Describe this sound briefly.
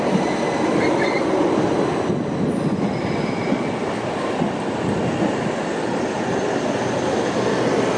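Southern Class 377 Electrostar electric train running along the platform: a steady rumble of wheels on rail with scattered clicks over the joints.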